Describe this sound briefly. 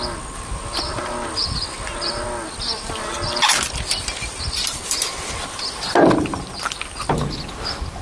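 Hooked largemouth bass thrashing and splashing at the water's surface as it is reeled up beside a boat.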